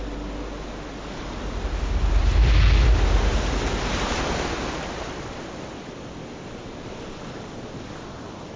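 Ocean surf washing on a shore, with one wave swelling loudest about two and a half seconds in, then the surf slowly fades out.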